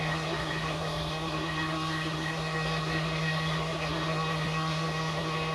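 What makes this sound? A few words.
charger fan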